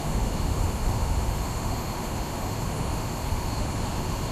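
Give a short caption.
Steady high-pitched insect chorus from the roadside grass and trees.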